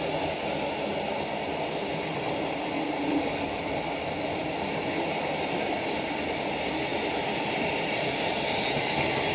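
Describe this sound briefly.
Hornby Dublo OO-gauge model trains running on the layout track, a steady hum and rattle of electric motors and wheels on rail.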